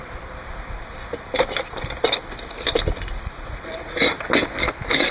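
Irregular small clicks, knocks and rattles of a metal secondary-air diverter valve and rubber vacuum hose being handled on a wooden table. A denser run of clicks near the end comes from a hand vacuum pump being squeezed to draw vacuum on the valve.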